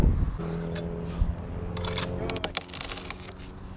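A cut tree-trunk section let run on a rigging rope: a heavy low thump as it drops onto the line, then a steady hum from the rope running under load, with a quick flurry of clicks and knocks about two and a half seconds in.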